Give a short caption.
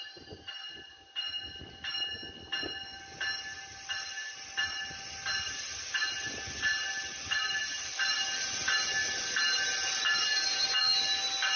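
GO Transit bilevel cab car arriving at a station platform.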